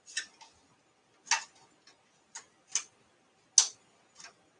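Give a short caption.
Irregular clicks and taps of hands hooking up a drive cable to a computer's connectors, the sharpest clicks now and then as a connector is pushed or seated.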